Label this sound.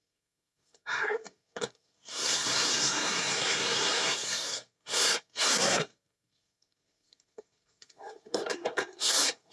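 drill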